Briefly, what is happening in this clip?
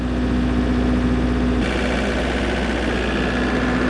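MEP 803A military generator's diesel engine running steadily after its first start.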